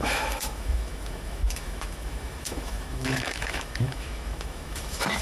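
Scattered short scrapes and crackles with a few sharp clicks from a man working with a hand tool, coming in brief bursts about half a second in, around three and a half seconds in and near the end.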